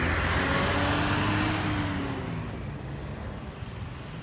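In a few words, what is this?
bus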